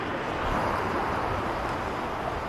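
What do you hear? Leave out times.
Sea waves washing over a shallow coral reef flat, mixed with wind on the microphone.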